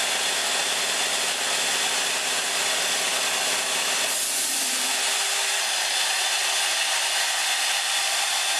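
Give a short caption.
Five-axis CNC router's high-speed spindle running steadily while a thin engraving bit mills a water-cooled stone block: a steady whine over an even hiss.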